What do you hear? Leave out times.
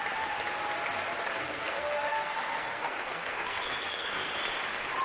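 A concert hall audience applauding steadily after the symphony's final chord, with a few voices calling out and cheering over the clapping.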